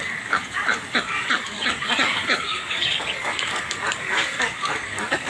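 Domestic ducks quacking: a quick run of short, sharp quacks in the first half, then softer, scattered calls.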